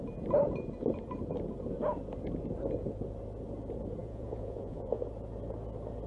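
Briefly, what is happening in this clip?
Nissan Qashqai crawling over a loose, stony dirt track: short clicks and knocks from stones under the tyres over a faint, steady low engine hum.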